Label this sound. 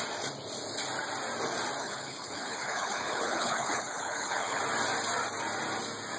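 water sprayer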